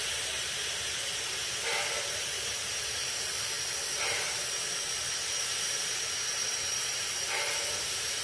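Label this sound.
steam locomotive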